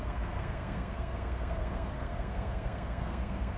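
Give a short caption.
Jeep Grand Cherokee 4.7 V8 engine pulling hard under acceleration at highway speed, heard from inside the cabin over a steady drone of road and wind noise. The engine note rises and dips a few times as the revs climb.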